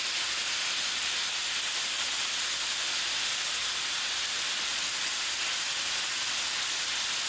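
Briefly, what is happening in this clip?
Cooking sizzle on a stove: a steady, even hiss, with no single pops standing out.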